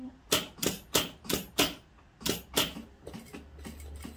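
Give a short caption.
Industrial straight-stitch lockstitch sewing machine sewing a line at slow speed.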